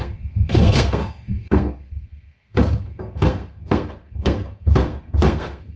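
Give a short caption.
Kitchen knife chopping green onions on a cutting board.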